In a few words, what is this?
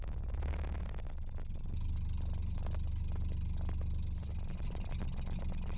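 aircraft engine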